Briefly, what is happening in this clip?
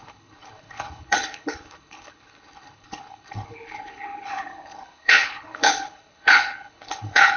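A spoon scraping against a bowl while stirring soaked flattened rice (aval) with grated coconut and palm jaggery.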